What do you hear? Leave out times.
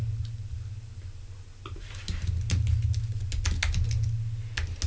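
Typing on a computer keyboard: faint, irregular keystrokes over a low steady hum.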